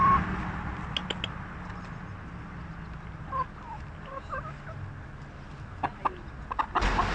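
Domestic hens clucking softly in short calls while being hand-fed, with a few sharp clicks, the loudest cluster near the end.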